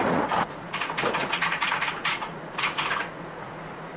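Rustling shuffle of someone settling into a desk chair, then a quick burst of typing on a computer keyboard that stops a little after three seconds in.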